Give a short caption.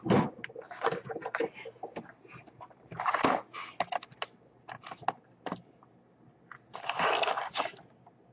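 Toy packaging being handled and torn open by hand, a Kre-O Transformers pack.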